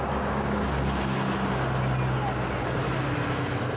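Road traffic passing close by, a steady rush of noise with a vehicle engine's low hum through most of it.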